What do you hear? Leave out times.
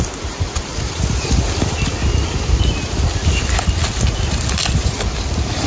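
Footsteps crunching through dry leaf litter.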